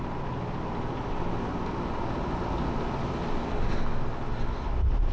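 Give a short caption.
Street traffic noise: a steady hum.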